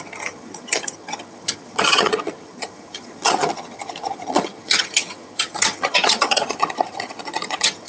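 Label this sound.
screwdriver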